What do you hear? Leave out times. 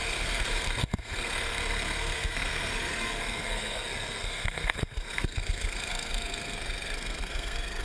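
Go-kart's small petrol engine running as the kart drives round the track, its pitch rising and falling with the throttle, heard from onboard with a heavy constant rumble. A few brief jolts break the sound now and then.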